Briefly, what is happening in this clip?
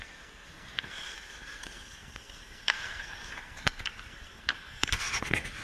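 Ice skate blades gliding and scraping on the rink, with several sharp clacks of hockey sticks hitting the puck.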